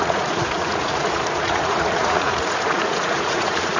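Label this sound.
floodwater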